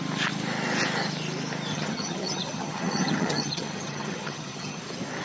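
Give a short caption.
Outdoor rural ambience: small birds chirping in short high notes on and off, over a low steady hum.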